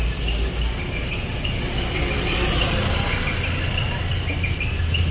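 Steady low rumble of road traffic going past.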